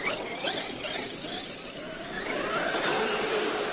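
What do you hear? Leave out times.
Traxxas X-Maxx electric RC monster truck driven hard.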